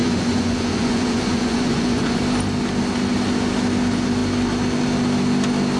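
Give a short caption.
Tram standing at a stop, its on-board electrical equipment humming steadily in several low tones.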